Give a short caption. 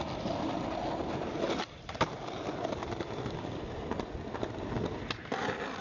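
Skateboard wheels rolling on concrete and pavement, with sharp clacks from pops and landings, and trucks grinding along a ledge.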